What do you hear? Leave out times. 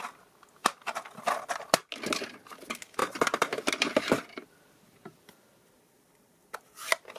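Paper pieces and crafting tools handled on a cutting mat.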